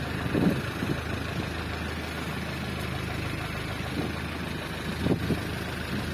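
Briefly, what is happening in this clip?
Fishing boat's engine running steadily with a low hum, with a few brief knocks or splashes now and then.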